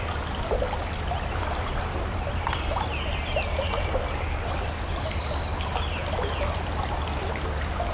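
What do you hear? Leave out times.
River current flowing steadily over a shallow riffle, a faint babble of water with small scattered gurgles.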